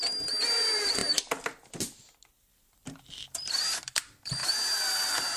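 Cordless drill driving screws through a metal bracket and into particleboard. The motor whines in several runs of one to two seconds, with short pauses between them.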